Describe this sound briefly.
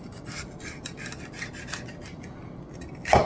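Kitchen knife cutting through a red bell pepper and striking a wooden cutting board.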